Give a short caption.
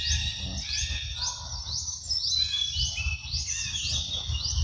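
Forest ambience.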